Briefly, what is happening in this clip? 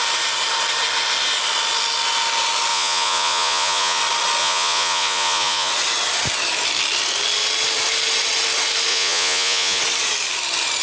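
Electric drill running steadily with a brush attachment scrubbing rust off a motorcycle's steel exhaust pipe: a steady motor whine under a harsh rubbing scrape.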